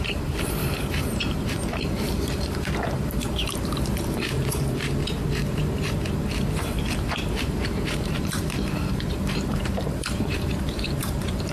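Close-up chewing of roast lamb leg meat, heard as many small, irregular mouth clicks over a low steady hum.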